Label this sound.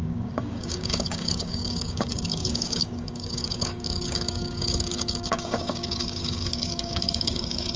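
hand tools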